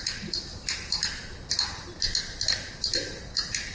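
Computer mouse buttons clicking: about a dozen and a half short, sharp clicks at an irregular pace, some in quick pairs.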